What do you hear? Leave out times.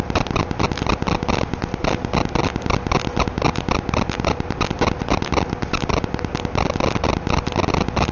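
Continuous rapid crackling buzz of electrical interference on an external microphone, caused by a GoPro camera running with its wifi on.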